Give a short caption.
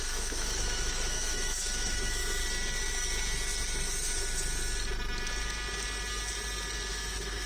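Orlandoo Hunter OH32M02 1/32 micro crawler's N20 105 rpm gear motor whining steadily as the truck climbs rock, with a few sharp clicks of tyres and chassis on the rock.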